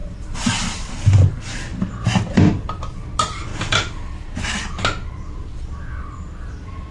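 Stainless-steel mixer-grinder jar and its lid being handled: a string of clinks and knocks with short rubbing noises, the sharpest knock about two and a half seconds in. The grinder motor is not running.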